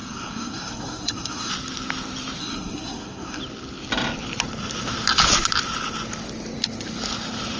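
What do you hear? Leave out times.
Electric trolling motor on a small bass boat humming steadily.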